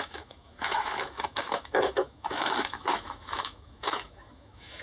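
Clear plastic bags of LEGO pieces crinkling and rustling as they are handled and moved around, with loose bricks rattling inside. A quick string of short, irregular crinkles.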